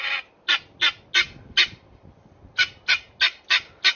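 Helmeted guineafowl calling: a drawn-out harsh call ends just after the start, then a string of short, sharp squawks, four in a row about a second in and a quicker run of six near the end.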